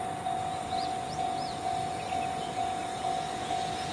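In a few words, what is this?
level crossing bell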